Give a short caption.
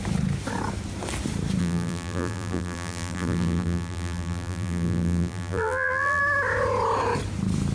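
Ragdoll kittens mewing: about five short, high, arching mews.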